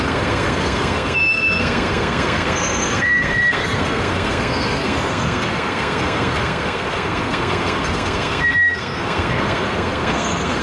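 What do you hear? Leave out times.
Freight train of tank wagons rolling past with a steady noise of wheels on rail.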